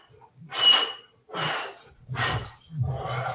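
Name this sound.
breathing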